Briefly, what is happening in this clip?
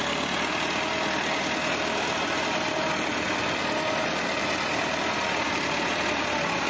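Massey Ferguson 385 tractor's four-cylinder diesel engine running steadily under load, driving a rotavator whose tines churn through the soil.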